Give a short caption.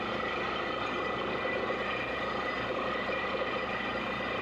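A heavy engine running steadily: a continuous machine drone with several held whines that do not change in pitch or level.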